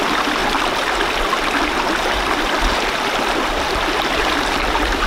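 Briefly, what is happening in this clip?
Shallow stream running over rocks, a steady rushing babble of water.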